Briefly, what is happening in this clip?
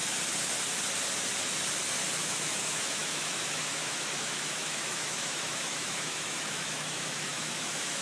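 Hangar foam fire-suppression system discharging through floor grate nozzles: a steady rushing hiss of foam and water spraying out, with a faint low hum underneath.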